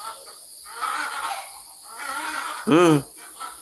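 Chickens calling faintly in the background, twice, about a second in and again just after two seconds, with a short spoken "mm" near three seconds.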